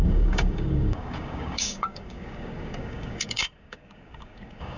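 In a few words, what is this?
car engine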